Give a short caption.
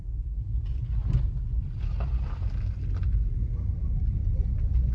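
Steady low rumble, with a few faint short sounds over it.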